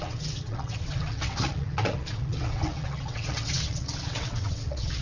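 Water splashing and sloshing, with scattered sharp splashes or knocks, the loudest about one and a half seconds in.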